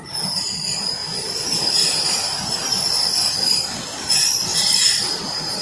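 Passenger train's wheels squealing on a curve: a steady high squeal over the low rumble of the running carriages.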